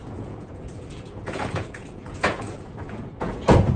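Things being handled and set down: a few scattered knocks and rustles, the two loudest knocks near the end.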